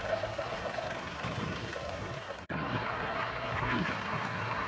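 Steady passing road-traffic noise, with a faint steady tone in the first part. The sound cuts off abruptly about two and a half seconds in and picks up again as similar traffic rumble.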